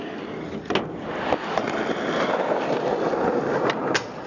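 Skateboard wheels rolling steadily over asphalt, with a few sharp clacks of the board. Near the end a louder smack as the board lands onto a curved ledge, then the trucks grinding along it.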